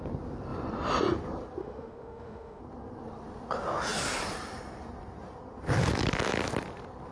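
Honeybees humming steadily over an open hive, broken by three short rushes of breathy noise; the loudest, about six seconds in, lasts nearly a second.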